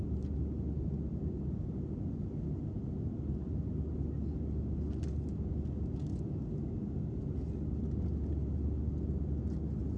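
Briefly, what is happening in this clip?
Steady drone of an Airbus A320-family jet airliner in flight, engine noise and rushing air heard inside the passenger cabin as a deep, even rumble.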